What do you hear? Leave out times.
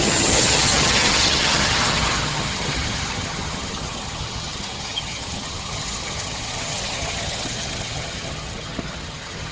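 A vehicle passing on a snowy road.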